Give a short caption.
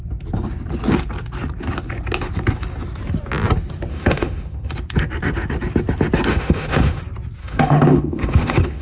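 Glued cardboard Lego box being torn open and its plastic parts bags crinkling, in a run of tearing and rustling bursts.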